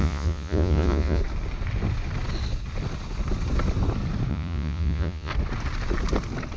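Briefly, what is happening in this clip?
Wind buffeting an action camera's microphone during a fast mountain-bike descent on dirt singletrack. Tyres rumble over the dirt and rocks, with frequent knocks and rattles from the bike over bumps.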